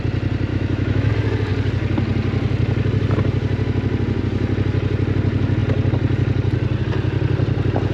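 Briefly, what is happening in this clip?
Yamaha Ténéré 700's 689 cc parallel-twin engine with a Yoshimura RS-12 slip-on exhaust, running steadily off-road.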